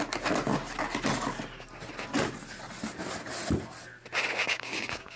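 Cardboard shotgun box being opened by hand: its locking tab pulled free and the lid lifted, with rustling and scraping of cardboard and a few sharper knocks, the loudest about two and three seconds in.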